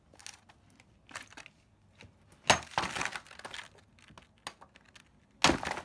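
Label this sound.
hammer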